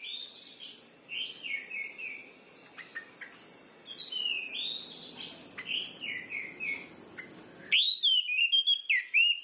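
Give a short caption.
Orange-headed thrush singing.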